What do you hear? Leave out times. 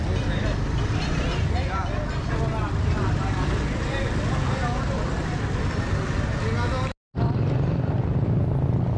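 Busy street ambience: many people chattering over the steady rumble of motorcycles and traffic.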